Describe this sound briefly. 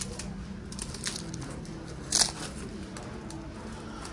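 Woven baskets rustling and creaking as they are handled, in a few short bursts over a low steady background hum.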